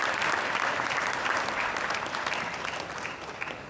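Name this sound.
audience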